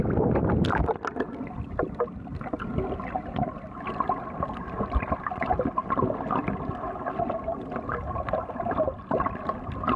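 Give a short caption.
Water sloshing at the surface as the camera goes under.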